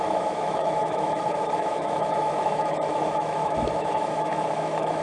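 Steady hiss with a faint low hum, picked up by an underwater camera sitting on the seabed, with one soft knock about three and a half seconds in.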